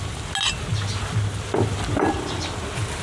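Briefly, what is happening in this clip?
Metal ladle stirring soup in an aluminium cooking pot, knocking and clinking against the pot's side several times over a steady low hum.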